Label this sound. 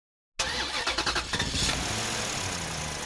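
truck engine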